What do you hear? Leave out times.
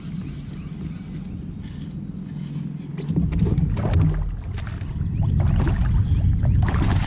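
Water splashing and sloshing around a kayak as a hooked largemouth bass is fought to the boat on rod and reel.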